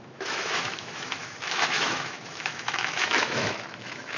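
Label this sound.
crackling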